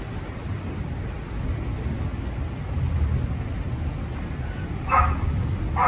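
Heavy rain falling steadily over a low rumble of distant thunder. Near the end a dog barks twice, about a second apart.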